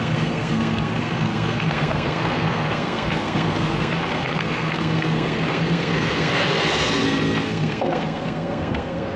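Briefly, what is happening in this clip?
A vehicle passing close by.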